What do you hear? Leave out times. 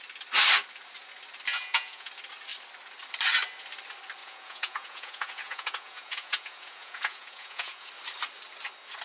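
Parts of a CNC plasma table kit being unpacked by hand on a steel bench: packaging rustling and small metal parts clinking and knocking in an irregular run of clicks.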